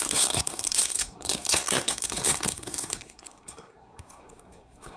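A Yu-Gi-Oh booster pack's foil wrapper being torn open and crinkled: a rapid run of ripping and rustling that stops about three seconds in, followed by a few faint ticks.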